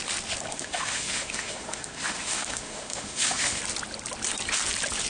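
A man's legs wading through shallow pond water: irregular splashes and sloshes with each step, the loudest about three and a half and five seconds in.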